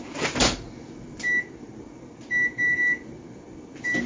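Microwave oven being set: a thump early on, then keypad beeps, one and then a quick run of three, as the 4-minute cook time is entered. A last beep comes near the end, and the oven starts running with a steady hum.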